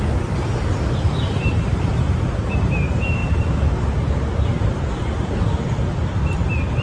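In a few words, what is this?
animal call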